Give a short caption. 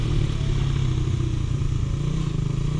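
Suzuki Raider FU150 (Satria F150) motorcycle's single-cylinder four-stroke engine heard from the rider's seat while riding, its pitch rising as it accelerates and falling as it eases off.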